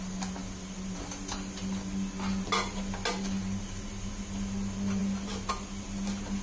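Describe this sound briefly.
Scattered light clicks and taps, about five, as wiring and small components are handled and pressed into the metal housing of a floodlight, over a faint steady low hum.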